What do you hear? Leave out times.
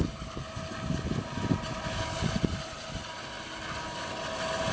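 John Deere 8600i forage harvester chopping maize, with the Fastrac tractor running alongside.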